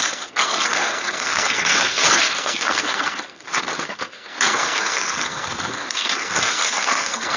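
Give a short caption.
Footsteps crunching through snow.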